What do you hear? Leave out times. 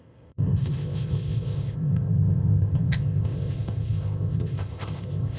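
A wooden spatula tapping and scraping against a glass bowl, with irregular light clicks, while folding whipped egg whites into egg yolk for a soufflé omelette.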